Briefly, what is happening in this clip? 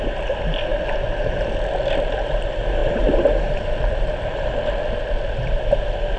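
Underwater ambience picked up by a camera underwater: a steady hum and rush of water with a low rumble and light gurgling.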